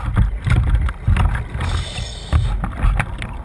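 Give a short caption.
Underwater camera audio: muffled water movement and knocks against the camera housing, with irregular low thumps.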